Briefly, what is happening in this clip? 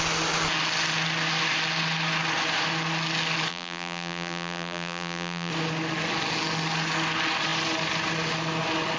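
Eurocopter X3 hybrid helicopter in flight: a steady hum of rotor, wing propellers and turbine, with several held tones over a rushing hiss.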